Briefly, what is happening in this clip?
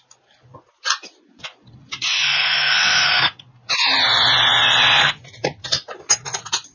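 Power drill boring through a thin 1.6 mm steel hinge blank held in a vise.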